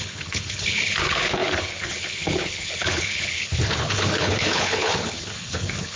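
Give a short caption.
Tap water running into a stainless-steel sink as mussels are rinsed, with frequent clicks and knocks of the shells against each other and the sink.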